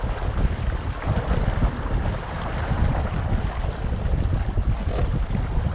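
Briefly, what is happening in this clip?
Wind buffeting the GoPro's microphone over water rushing and splashing along the hull of a Catalina Capri 22 sailboat under sail: a steady, unbroken rushing noise.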